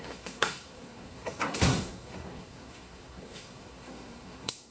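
Clicks and knocks of engine-mount hardware and tools being handled as rubber mount cushions, spacers and bolts are fitted between a Lycoming aircraft engine and its tubular engine mount: a sharp click about half a second in, a cluster of knocks ending in a heavy thump near two seconds, and another sharp click near the end.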